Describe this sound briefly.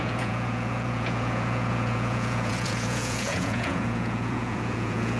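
JCB 3DX backhoe loader's Kirloskar diesel engine running steadily while the backhoe digs, with scattered clanks and knocks from the bucket working through stony soil.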